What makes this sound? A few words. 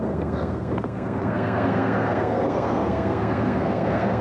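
car engine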